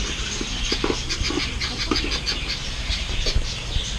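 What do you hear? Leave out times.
Many small caged birds chirping and twittering in quick, overlapping high notes, over a steady low store hum, with scattered low knocks.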